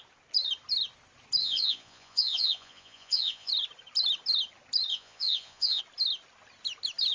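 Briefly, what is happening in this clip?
A colony of yellow white-eyes (kecial kuning) chirping: dense, overlapping runs of short, high, down-slurred chirps with brief gaps. It is a training (masteran) recording meant to get caged white-eyes to start singing.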